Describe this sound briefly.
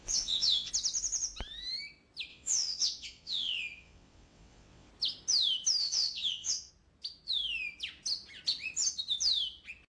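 Small songbird chirping in four quick runs of short, high, downward-sliding whistles.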